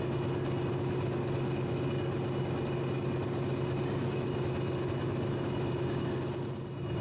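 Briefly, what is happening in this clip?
Large marine diesel engine running steadily, with an even, loud machine hum.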